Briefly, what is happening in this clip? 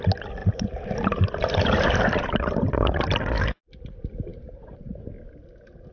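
Muffled underwater rush and gurgling of water around a diver's action camera, with many small clicks and crackles.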